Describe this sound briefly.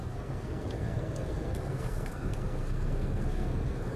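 Steady engine and tyre rumble heard from inside a moving car.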